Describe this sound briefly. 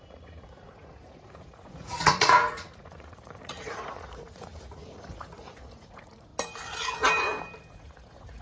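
Water poured into a hot kadai of fried cauliflower and potatoes, hissing and sizzling loudly.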